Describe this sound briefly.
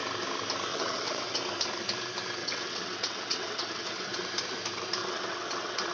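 A farm or household machine's electric motor running steadily and loudly, with a low hum and many small irregular clicks and rattles.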